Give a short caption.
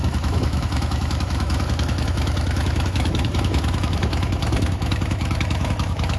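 Big Dog K9 motorcycle's 117-cubic-inch S&S V-twin engine idling steadily, a low, even rumble.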